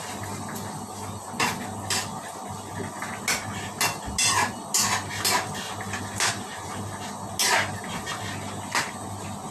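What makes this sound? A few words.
spoon and pan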